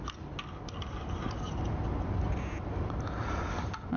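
Steady rumbling background noise that swells over the first second and then holds, with a few light clicks from the small streaming box being handled.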